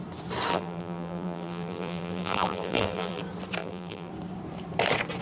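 Rustling and scraping handling noise as things are picked up and gathered at a lectern, in a few short bursts, with one sharp click about two and a half seconds in. A faint steady hum runs underneath.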